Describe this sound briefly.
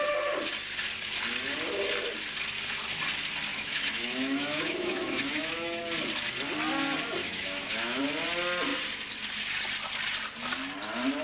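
Cattle mooing.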